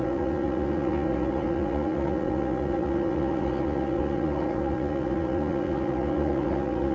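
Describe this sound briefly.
Steady electrical hum made of several fixed tones, unchanging throughout.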